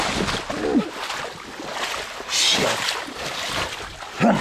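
Dirt bike engine revving up and down in short bursts, over a steady rush of noise, with the loudest rev near the end.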